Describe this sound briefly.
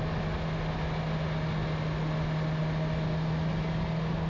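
Suzuki Hayabusa's inline-four engine running at steady cruising revs, heard from the rider's seat over a rushing haze of wind on the microphone.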